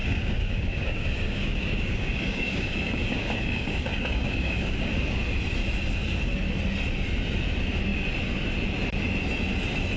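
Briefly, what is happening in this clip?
Double-stack intermodal container freight train rolling past close by: a steady rumble and clatter of wheels on rail.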